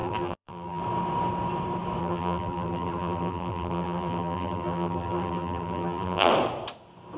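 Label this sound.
rifle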